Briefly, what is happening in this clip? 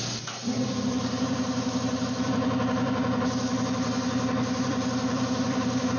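Gravity-feed paint spray gun hissing in two long bursts.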